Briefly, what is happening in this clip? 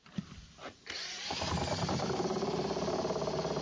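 A handful of knocks and rustles.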